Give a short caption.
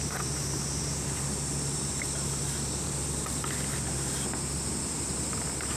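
Steady high-pitched chorus of insects in the grass over a low steady hum, with a few faint scattered clicks.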